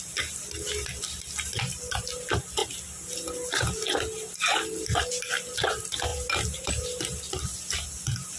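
A metal fork mashing overripe bananas in a glass bowl, with irregular clinks and scrapes of the fork against the glass, a few a second, busiest about halfway through.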